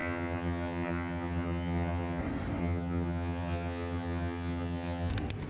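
Busy street ambience: a steady low rumble of traffic with scattered pedestrian voices in the background and a few short clicks near the end.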